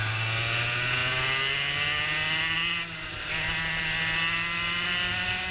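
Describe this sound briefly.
Racing kart engine heard on board at race pace, its pitch climbing along the straights and falling off when the kart slows for corners, several times over.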